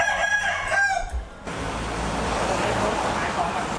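A loud, wavering animal call with a strong pitch lasts about the first second and a half and cuts off sharply. Steady background noise follows.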